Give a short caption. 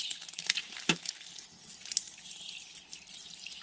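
Birds singing and chirping, with short repeated phrases, over faint outdoor background noise.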